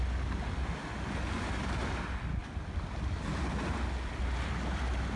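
Small sea waves washing in and draining back over a pebble shore, the rush swelling about every two seconds, with a steady low rumble of wind on the microphone.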